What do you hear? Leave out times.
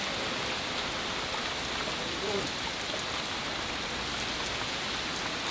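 Steady downpour of rain, an even rushing hiss with faint ticks of drops, during a thunderstorm.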